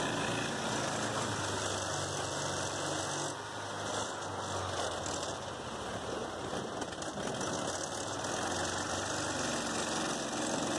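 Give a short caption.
Gasoline engine of a long-tail mud motor running steadily under way, pushing a jon boat at speed, mixed with wind and water noise.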